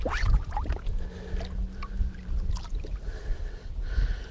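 Lake water sloshing and gurgling at the side of a boat as a musky is held in the water to revive it, over a steady low rumble.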